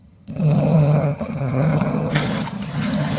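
English bulldog snoring in a few low, rumbling breaths. Near the end it gives way suddenly to outdoor noise of wind and rustling.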